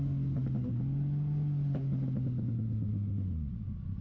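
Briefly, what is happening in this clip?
Yamaha MT-09 SP's inline-three engine heard from the rider's seat as the bike accelerates.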